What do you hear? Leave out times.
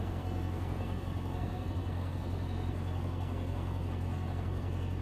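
Mahindra 4540 tractor's diesel engine running steadily while the front loader is worked, with a faint whine that comes and goes as the bucket is raised and lowered.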